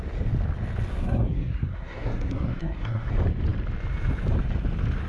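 Wind buffeting an action camera's microphone on a fast downhill mountain bike ride over a dirt trail, mixed with tyre rumble and scattered knocks and rattles from the bike.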